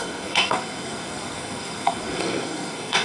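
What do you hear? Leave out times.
Plastic menu buttons on a Turnigy 9X radio transmitter clicking as they are pressed.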